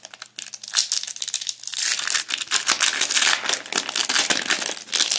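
Foil wrapper of a trading-card pack crinkling as it is torn open by hand: a dense run of quick crackles from about half a second in, dying away near the end.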